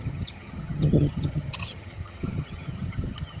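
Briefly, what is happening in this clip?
Lionesses growling in several short, low, rough bouts while holding down a wildebeest at the kill.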